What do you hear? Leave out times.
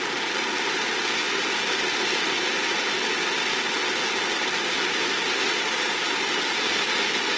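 Handheld gas blowtorch burning with a steady hissing roar as it heats an aluminium wok so that zinc-based aluminium welding rod melts into the drill holes.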